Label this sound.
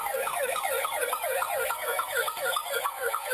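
megaphone siren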